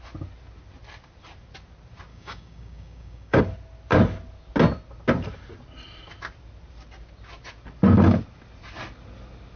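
Four sharp knocks about half a second apart, then a heavier, duller thump a few seconds later, from the cherry bowl blank and the stopped wood lathe being handled by hand.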